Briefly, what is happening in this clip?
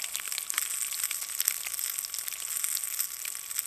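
Pork frying in bacon grease in a small titanium fry pan: a steady sizzle full of small crackling pops.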